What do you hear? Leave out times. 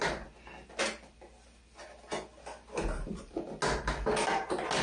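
Hard plastic parts of a Roomba S9 self-emptying base being handled and pressed into place by hand: irregular clicks, knocks and scrapes.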